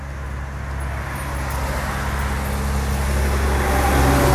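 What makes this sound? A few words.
diesel engine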